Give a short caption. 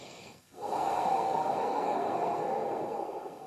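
A person breathing slowly and deeply, close to the microphone.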